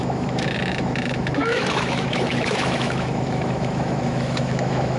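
Steady low hum of the bowfishing boat's motor, with a few short rattles and a brief squeak in the first couple of seconds.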